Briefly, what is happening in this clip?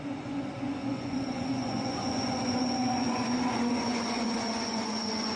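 Rhaetian Railway Ge 6/6 II electric locomotive and its passenger coaches passing close by. It grows louder on the approach and its motor hum falls in pitch as it goes past, while the wheels give a steady high squeal on the curve.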